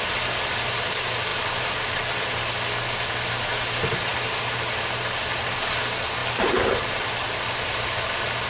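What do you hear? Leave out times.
Bean sprouts frying in a pan with a steady sizzle over a low hum.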